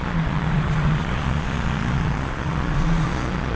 Soundscapes > Urban
250327 2880 FR Subway and walk from suburbs to Paris
Taking subway and walking, from suburbs to Paris, France (binaural, please use headset for 3D effects). First, I’m walking on the way for the train station. One can hear some other people walking and chatting around me, with the noise of traffic from the surroundings in the background. Then, at about #1:50, I’m approaching and coming into the train station. One can hear more people walking and chatting, as well as the beeps and noise of the ticket gates, then the atmosphere of the platform. At #4:10, the Metro (subway) is approaching, then I’ll come in, while a warning announcement about pickpockets is broadcasted. During the travel, one can hear people chatting, train doors opening and closing at each station, and some announcements. At #11:40, I’ll exit from the train, at Charles de Gaulle – Etoile Station, then I’ll walk through the long corridors of this underground station for about 6 minutes.